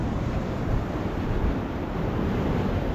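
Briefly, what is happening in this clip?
Ocean surf breaking and washing over shoreline rocks, a steady rushing wash, with wind rumbling on the microphone.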